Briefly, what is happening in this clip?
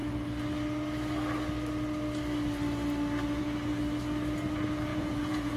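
Crawler excavator running steadily as its hydraulic earth auger drills into the soil: a continuous machine drone with one strong steady tone over a low rumble.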